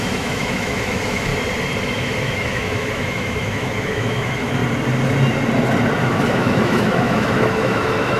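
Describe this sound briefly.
JR Hokkaido 721 series 3000-subseries electric train, refurbished with a Hitachi IGBT-VVVF inverter, pulling away and accelerating.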